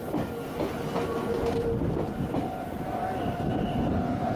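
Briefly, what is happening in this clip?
A Meitetsu electric train passing close by, its wheels clattering over the rail joints. A steady tone sounds through most of the pass.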